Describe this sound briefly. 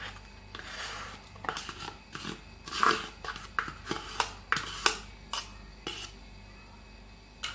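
A metal spoon scraping ice cream out of a tub and knocking against a stainless steel mixer jar.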